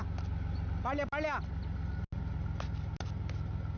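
A bus engine idling with a steady low rumble, while men's voices call out briefly at the start and about a second in. The sound drops out for an instant just after two seconds.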